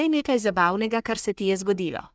Speech > Solo speech
2. VESELJE - Igriva naloga
women, speech, questions, emotions, cards, happiness. The sounds were created using the WooTechy VoxDo app, where we converted the text with questions into an audio recording.
happiness, questions, cards, women, emotions, speech